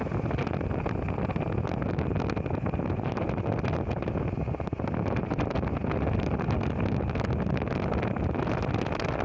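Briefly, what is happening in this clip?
Wind rushing and buffeting over the microphone of a moving motorcycle, with the bike's engine and road noise beneath.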